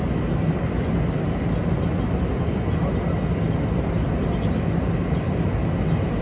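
Steady low rumble and hiss of city background noise, with no separate events standing out.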